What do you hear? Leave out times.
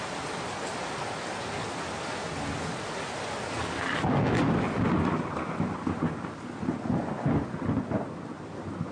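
Heavy tropical rain falling steadily, with thunder from close lightning strikes.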